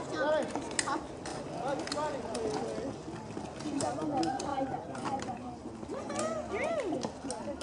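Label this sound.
zip line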